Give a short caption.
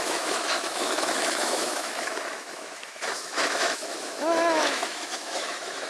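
Snowboard sliding and scraping over groomed snow.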